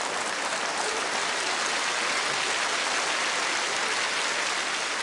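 Audience applauding steadily, a dense even clatter of many hands.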